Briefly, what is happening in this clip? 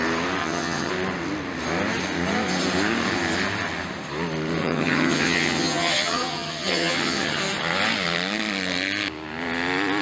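250cc MX2 motocross bikes racing, their engines revving up and down again and again as the riders work the throttle and shift through climbs, corners and jumps.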